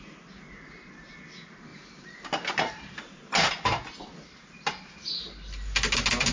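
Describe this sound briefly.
A motor-driven machine or tool runs in bursts with a rapid mechanical clatter over a low hum, after a few separate sharp knocks.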